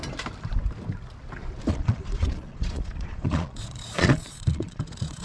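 Wind and choppy water on a small aluminium boat, with irregular knocks and thumps against the hull, the loudest a little past the middle. Underneath, a spinning reel is being cranked against a fish that keeps taking line.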